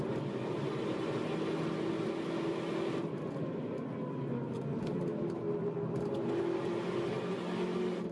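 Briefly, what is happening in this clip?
Opel Astra H OPC's turbocharged four-cylinder engine running hard at speed, heard onboard with wind and tyre noise. The engine note drifts up and down as the car lifts and accelerates through the bends.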